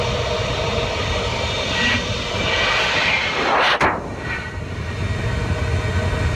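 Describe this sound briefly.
Opticwash smartphone-cleaning machine running through its wash cycle, heard from inside its chamber: a steady mechanical whir with hissing water spray.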